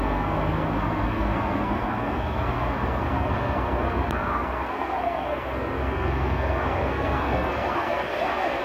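ChS7 electric passenger locomotive passing with its train: a steady low rumble. A sharp click comes about four seconds in, followed by a squeal falling in pitch. Then, over the second half, repeated short squeals rise and fall.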